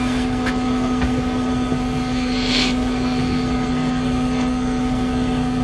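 A steady electrical or mechanical hum, one low tone with a few fainter higher tones over a light hiss, heard in a small cabin. A brief soft rush of hiss comes about two and a half seconds in.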